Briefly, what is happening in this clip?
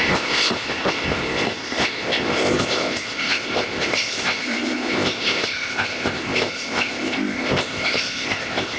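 Loaded container flat wagons of a freight train rolling past, their wheels clattering over the rail joints in a steady stream of clicks.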